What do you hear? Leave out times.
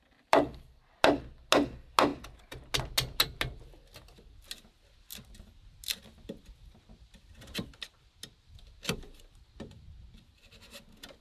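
Large bush knife chopping and chiselling a hole into a bamboo pole.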